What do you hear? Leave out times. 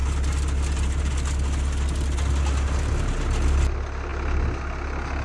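IHC tractor's diesel engine running steadily under load as it pulls a seed drill across grassland.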